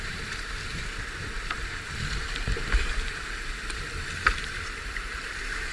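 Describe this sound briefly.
Whitewater rushing and hissing around a racing kayak running a rocky rapid, with paddle strokes splashing and scattered sharp knocks and clicks.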